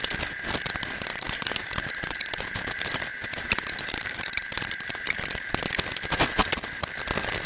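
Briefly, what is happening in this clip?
Crackling and rustling of plastic wrapping and cardboard boxes being handled during unpacking, a dense run of small clicks and knocks.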